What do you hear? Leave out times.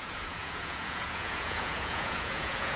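Traffic passing on a rain-wet street.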